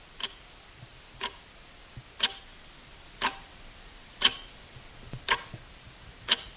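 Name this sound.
clock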